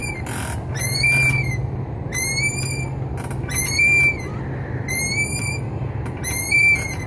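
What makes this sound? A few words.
swing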